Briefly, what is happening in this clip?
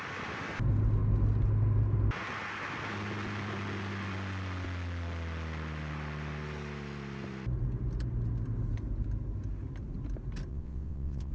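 Chrysler PT Cruiser's exhaust running through an opened homemade throttle-body cut-out valve while driving; the engine note rises and falls as the car accelerates and changes gear. The loudness jumps up and down abruptly several times, the louder stretches heavy in deep low notes.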